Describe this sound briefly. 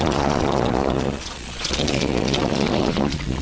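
Hardtail mountain bike rolling fast down a rocky dirt trail.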